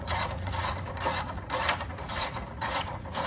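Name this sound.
ratchet wrench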